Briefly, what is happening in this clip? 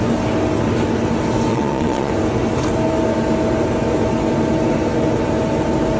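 Steady machinery hum holding several steady tones.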